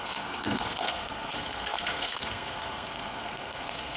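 Percheron draft mare's hooves stepping up the ramp onto the floor of a horse trailer as she loads: a few irregular knocks over the first two and a half seconds, the loudest about a second in.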